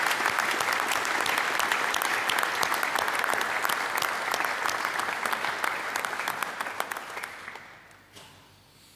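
Audience applauding, with many hands clapping at once; the applause dies away about seven and a half seconds in.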